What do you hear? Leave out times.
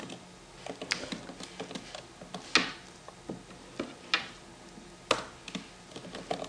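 Typing on a computer keyboard.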